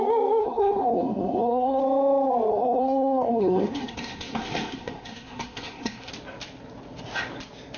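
A dog yodelling for a treat: a drawn-out, warbling call that swings up and down in pitch several times and lasts about four seconds. After it stops, only scattered light clicks and taps.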